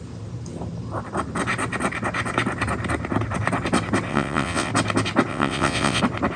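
A coin scraping the silver coating off an instant lottery scratch-off ticket in rapid back-and-forth strokes, starting about a second in.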